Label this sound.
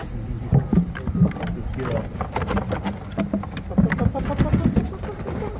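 dog paws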